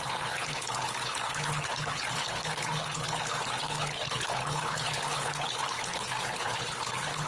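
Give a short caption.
Tabletop fountain water falling from a tap spout in a thin stream into a small water-filled basin: a steady, continuous splashing trickle, with a low hum underneath.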